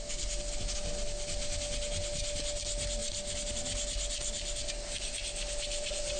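Sandpaper rubbed by hand in quick, short strokes over the joint between gypsum decorative wall panels, smoothing the seam away.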